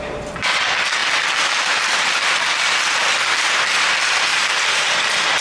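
Audience applause, starting suddenly about half a second in and holding steady.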